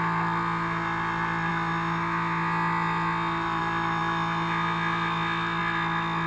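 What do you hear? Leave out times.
The 380-size brushed electric motors of a radio-controlled model harbour boat running at a steady speed, giving an even, unchanging motor whine heard from on board.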